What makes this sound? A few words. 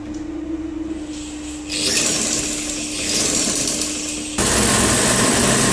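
sewing machine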